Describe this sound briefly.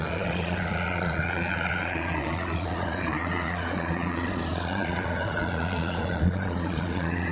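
Motor grader's diesel engine running steadily as it ploughs snow.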